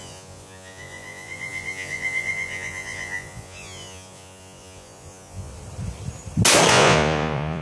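.700 Nitro Express double rifle fired once: a single loud shot about two-thirds of the way in, its echo trailing off.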